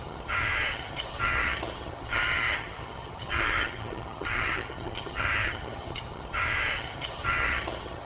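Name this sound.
crow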